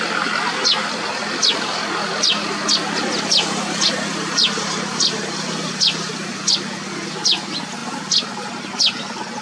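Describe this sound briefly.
A small bird repeating one short, high chirp that sweeps downward.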